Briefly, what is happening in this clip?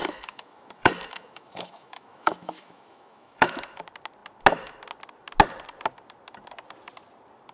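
Wood being chopped by hand with a bladed tool.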